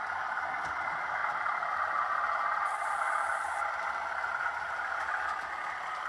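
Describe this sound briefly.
OO gauge model train running on the layout's track: a steady whirr of the small electric motor and wheels rolling on the rails, with a few light clicks.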